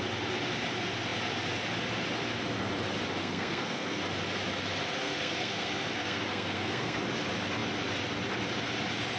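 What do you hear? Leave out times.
Hot steel rolling mill running: a loud, steady mechanical din from the roll stands and their drives as red-hot bar is rolled through, with a low hum beneath.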